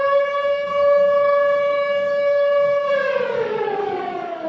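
Air-raid siren wailing: one long steady tone that begins to wind down, falling slowly in pitch, a little after two and a half seconds in.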